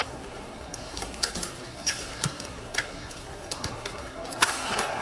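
Badminton rally: sharp hits of rackets on the shuttlecock and short squeaks of court shoes, with one loud hit near the end. A burst of crowd noise cuts off just after the start, and crowd noise rises again near the end.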